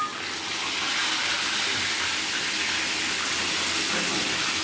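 Fish frying in hot oil in a pan: a loud, even sizzle that starts as the piece of fish goes in and then holds steady. A brief high whistle-like tone sounds at the very start.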